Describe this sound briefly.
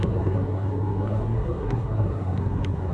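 Car engine and road noise heard from inside the cabin while driving, a steady hum whose pitch shifts up and down several times with speed and throttle.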